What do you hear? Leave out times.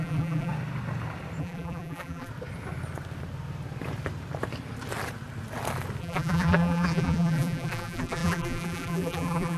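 Lifted Toyota Tacoma pickup crawling down a granite slab in four-wheel-drive low range. The low engine rumble rises and falls with the throttle and grows louder as the truck comes closer, with scattered clicks and crunches of tyres on rock.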